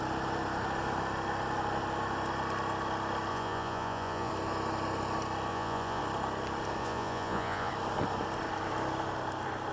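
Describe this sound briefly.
2018 Yamaha Kodiak 450 ATV's single-cylinder engine running steadily as the quad is ridden along.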